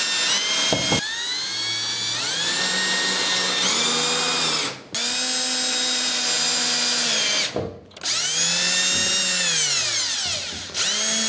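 Cordless drill-driver driving screws through perforated metal brackets into Fermacell wall panels: about five runs of motor whine, each climbing in pitch as the trigger is squeezed and sagging as it is let go, with short breaks between.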